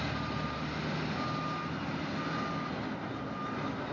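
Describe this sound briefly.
Peterbilt semi truck's diesel engine running as the loaded rig pulls away.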